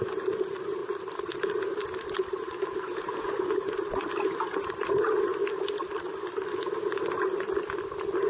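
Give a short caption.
Underwater ambience heard through a submerged camera: a steady hum with scattered clicks and crackles.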